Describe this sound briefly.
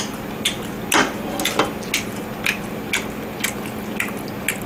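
Close mouth sounds of a man chewing grilled beef.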